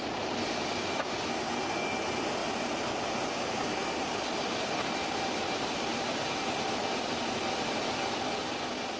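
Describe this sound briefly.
FidiaGraf NAVONA shopper bag making machine running.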